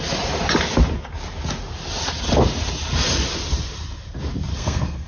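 Paper and cardboard packaging rustling and rubbing as it is handled and slid together, with a few light knocks about a half, one, and two and a half seconds in.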